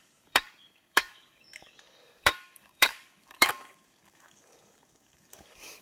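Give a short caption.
Six sharp blows on the butt of a locust-wood handle, driving it into the socket of a Cold Steel shovel.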